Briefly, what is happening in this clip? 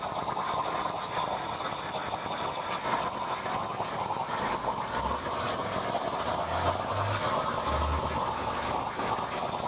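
Hypertherm Powermax 85 plasma torch on a CNC table cutting 10-gauge perforated metal sheet.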